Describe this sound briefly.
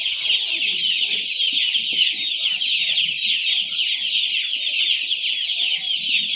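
A large flock of young chicks peeping all at once: a dense, steady, high-pitched chorus of overlapping chirps.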